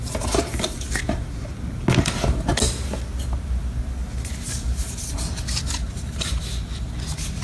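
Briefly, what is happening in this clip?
Hands handling a Cult Gaia Ark bamboo handbag, its hang tag and a paper card.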